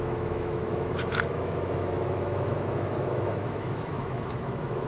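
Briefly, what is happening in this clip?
Road and engine noise heard inside a moving car: a steady low rumble and hiss.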